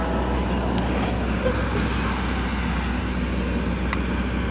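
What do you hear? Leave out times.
Steady low rumble of an idling vehicle engine with street noise.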